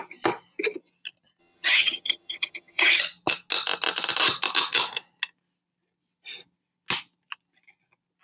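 Cardboard model-rocket parts scraping and rubbing in the hands, with scattered clicks, as the glued engine mount is worked into the cardboard body tube. The scraping is densest from about one and a half to four and a half seconds in.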